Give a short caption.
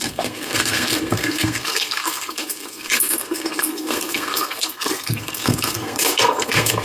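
Hands kneading and squishing a large mass of slime mixed with beads, foam balls and sequins: irregular wet squelches and sticky clicks.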